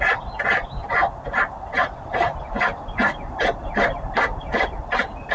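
Wooden dowel tip sanded back and forth on a sanding block, a short scratchy stroke about two or three times a second. This blunts the too-sharp point of a homemade tapestry needle.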